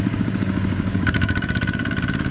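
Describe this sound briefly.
Kubota ZT155 walking tractor's single-cylinder diesel engine running hard, pulling a loaded trailer through sticky mud while its mud-caked drive wheels churn and slip.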